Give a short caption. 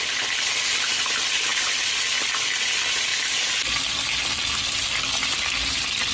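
Whole tilapia deep-frying in hot oil in a pan: a dense, steady sizzle, with a wooden spatula and tongs prodding and scraping as the fish is lifted and turned.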